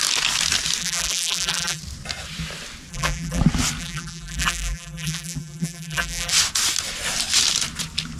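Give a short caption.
Crinkling and rustling, like paper being handled, in two spells.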